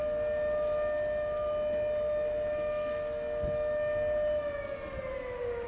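Outdoor community warning siren holding a steady wail, then winding down in pitch near the end. This is the monthly test of the area's sirens.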